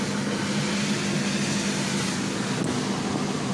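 Steady road and engine noise heard inside a moving car's cabin, with one sharp click about two and a half seconds in.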